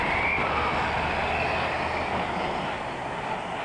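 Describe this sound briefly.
City street traffic passing a moving bicycle: motor-vehicle engines and tyre noise.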